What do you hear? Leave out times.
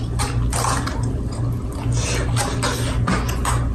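A person eating chicken tinola close to the microphone: chewing and biting, with many short, irregular clicks and small knocks, over a steady low hum.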